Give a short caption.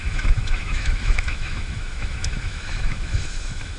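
Mountain bike descending a rocky dirt trail: a steady low rumble and hiss from tyres and rushing air on the helmet or chest camera, with sharp knocks and rattles as the bike hits bumps.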